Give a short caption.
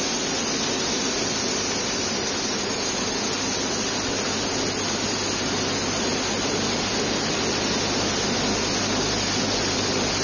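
Self-drilling screw forming machines running on a production line, making a steady, dense mechanical noise with a strong hiss on top.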